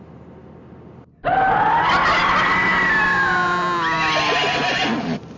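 A loud, long scream starts suddenly about one and a half seconds in and slides steadily down in pitch over about four seconds before breaking off.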